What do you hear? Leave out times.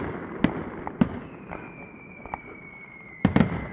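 Fireworks finale.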